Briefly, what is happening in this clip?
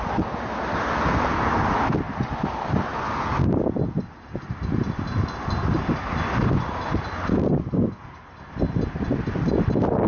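Wind buffeting the microphone in loud, irregular gusts, over the low sound of slow-moving diesel passenger trains.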